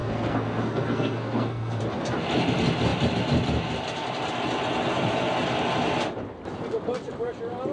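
Boat's outboard motor humming, which cuts out about two seconds in; then a loud rough grinding scrape for about four seconds that stops suddenly, the hull running aground on the shallow riverbank.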